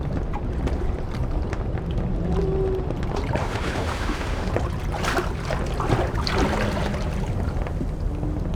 岐頭碼頭, Baisha Township - In the dock
In the dock
Zoom H6+Rode NT4
22 October 2014, ~11:00